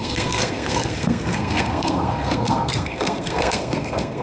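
Gift wrap being torn open: irregular crackling and ripping, a quick run of sharp crackles several times a second with a louder rip near the end.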